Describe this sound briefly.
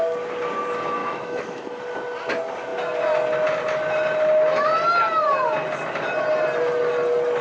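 Blackpool's Western Train illuminated tram running along the track, heard from on board.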